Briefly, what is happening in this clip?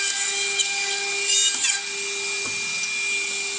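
Automatic drilling and tapping machine for wooden brush backs running: a steady motor hum with a pulsing tone and a higher whine. Short hisses and sharp clacks break in now and then.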